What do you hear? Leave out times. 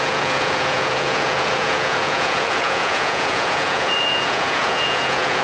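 Claas Lexion 770 combine harvester running loud and steady with its Geringhoff nine-row corn header, with a steady mechanical hum.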